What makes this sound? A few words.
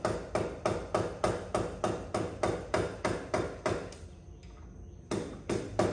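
hammer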